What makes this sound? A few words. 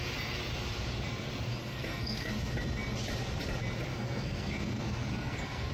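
passenger train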